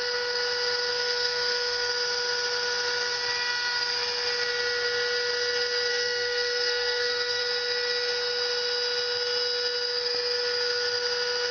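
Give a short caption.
CNC router spindle milling 5 mm aluminium sheet: a steady high whine made of several even tones, over the hiss of the cutter chipping the metal.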